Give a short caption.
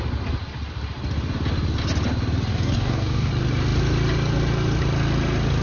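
Small motorcycle engine running steadily while riding along a town street.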